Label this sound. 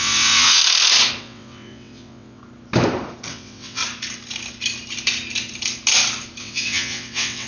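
drill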